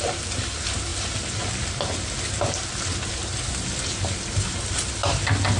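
Diced chicken and green peppers sizzling as they fry in a frying pan, stirred with a wooden spoon. The spoon scrapes and knocks on the pan now and then, most often near the end.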